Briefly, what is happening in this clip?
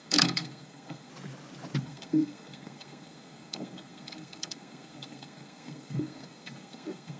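Scattered knocks and clicks of fishing gear being handled on a bass boat's front deck.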